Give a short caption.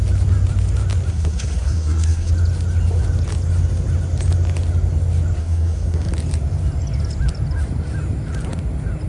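Hands pulling and tearing turf around the base of a small headstone, heard as scattered crackles and clicks over a steady low rumble. Crows caw in the distance.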